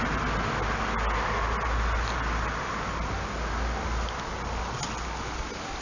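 Crickets chirping steadily in a high, even chirr that stops about five and a half seconds in.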